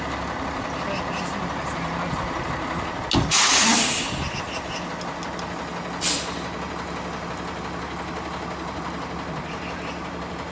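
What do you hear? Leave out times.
A fire engine's diesel engine idling steadily.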